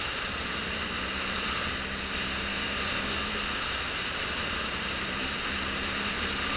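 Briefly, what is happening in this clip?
A motor running steadily under a constant rushing noise.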